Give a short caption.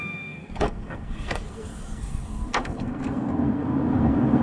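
Inside a car cabin: a few sharp clicks and knocks.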